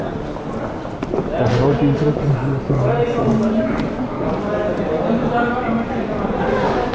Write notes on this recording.
At the renovated minus one level of the Aarau train station: in this very clean sourrounding several noises are audible.